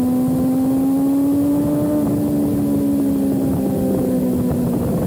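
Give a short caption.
Sport motorcycle engine running hard at track speed, heard from an onboard camera over wind rush.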